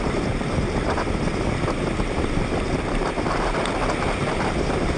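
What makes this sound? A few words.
go-kart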